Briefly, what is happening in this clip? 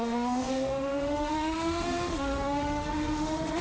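Honda CB1000R's inline-four with a straight-pipe exhaust accelerating under load.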